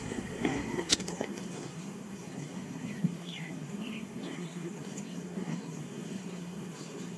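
Small birds chirping in short, quick calls over a steady low hum, with a sharp click about a second in.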